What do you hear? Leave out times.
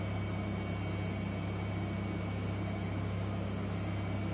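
Mechmate CNC router milling 10 mm S355MC steel plate with an endmill.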